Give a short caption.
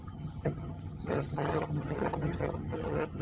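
Uneven low rumble of wind buffeting the microphone, pulsing irregularly, with a faint steady hum underneath.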